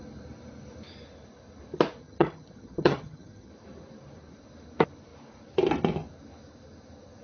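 Glass pot lid and a spice container knocking against a metal cooking pot: four short sharp clinks, then the lid set back down on the rim with a brief rattle near the end.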